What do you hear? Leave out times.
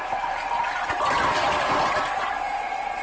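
Toilet flushing.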